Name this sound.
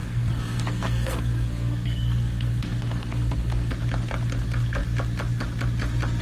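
stirring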